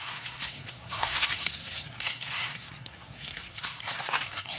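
Bare feet and hands splashing through shallow muddy water, an irregular run of wet splashes.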